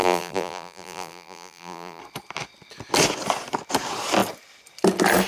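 Packaging of a knife's retail box being torn open and handled: short rustling, tearing bursts, the loudest about two and a half seconds in and again near the end.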